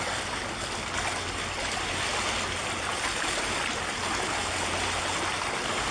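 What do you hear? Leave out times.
Steady rushing noise of wind and water with a low, steady hum underneath.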